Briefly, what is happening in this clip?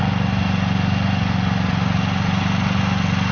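Small portable gasoline generator running steadily, powering a battery tender that is charging a dead snowmobile battery.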